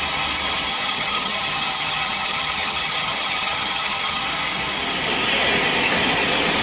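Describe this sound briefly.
Unrebuilt Bulleid West Country class Pacific No. 34007 'Wadebridge' standing with steam up, steam hissing steadily from around its cylinders.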